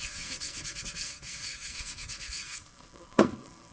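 Paper being burnished by hand with a round burnishing tool over a gel printing plate to pull a ghost print: quick back-and-forth scrubbing strokes for nearly three seconds. A single sharp knock follows a little before the end.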